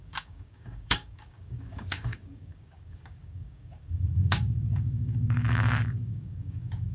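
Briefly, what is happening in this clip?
Scattered small plastic clicks and taps as a portable TV is handled and its power plug pushed into the side.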